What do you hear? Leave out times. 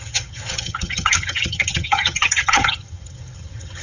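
Paintbrush being rinsed in a plastic cup of paint water.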